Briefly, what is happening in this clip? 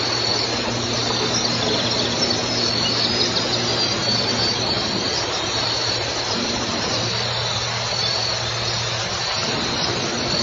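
Insects chirping in a steady, high-pitched pulsing chorus over a soft background hiss.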